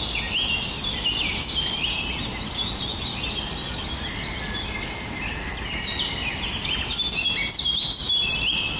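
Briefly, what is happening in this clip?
Birdsong: many small birds chirping.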